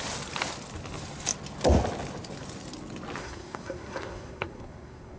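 A heavy rock struck hard against a tree trunk as a wood knock: one loud knock about one and a half seconds in, with the tail of another right at the start. Fainter taps and rustles follow.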